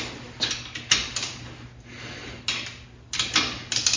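A socket ratchet clicks in short, irregular runs as it is swung back and forth to tighten a Ford 4.6L DOHC connecting-rod cap bolt. This is the final additional-90-degree stage on torque-to-yield bolts.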